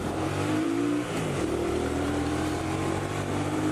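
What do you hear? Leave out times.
Hyosung GV250 motorcycle's V-twin engine running at low revs.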